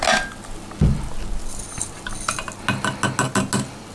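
A spoon stirring and clinking against a cup, with two sharp knocks at the start, a dull thump about a second in, and a quick run of light clinks near the end.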